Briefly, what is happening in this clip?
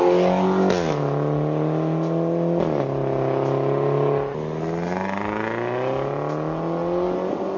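Mercedes-Benz W205 C300's turbocharged four-cylinder engine through an Armytrix valved exhaust, accelerating hard in Sport+ mode. The note climbs, drops sharply at each upshift and climbs again, over several runs.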